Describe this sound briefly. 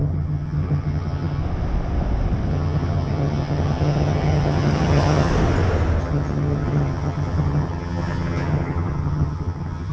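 Wind rushing over the microphone of a rider moving along a road.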